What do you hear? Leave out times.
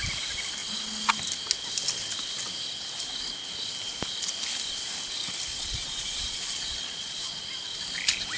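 Steady, high-pitched cricket drone over the bush, broken by a few sharp snaps of twigs and branches as elephants browse.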